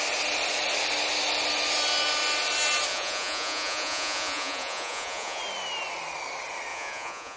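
Festool OF 2200 plunge router running at full speed as its cutter mills a dovetail groove in a timber beam. It is switched off about halfway through, and the motor winds down with a steadily falling pitch, fading out near the end.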